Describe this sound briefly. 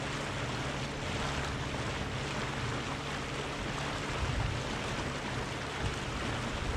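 Small outboard motor pushing an inflatable dinghy, running steadily with a loud drone.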